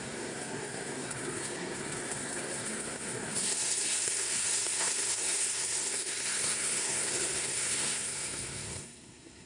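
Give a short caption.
Sliced ginger, garlic, red chili and carrot sizzling in hot oil in a wok, stir-fried with a spatula that scrapes and clicks against the pan.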